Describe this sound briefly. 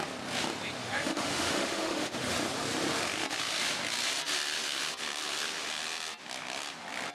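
Dirt bike engines revving up and down, mixed with the voices of a crowd of spectators.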